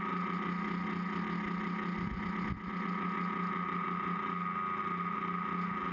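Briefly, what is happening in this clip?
Tricopter's three electric motors and propellers whining steadily in flight, heard close up from the camera mounted on it, the pitch wavering slightly as the throttle changes.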